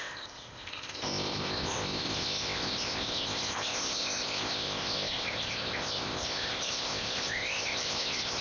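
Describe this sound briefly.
Many birds chirping over a steady background hiss.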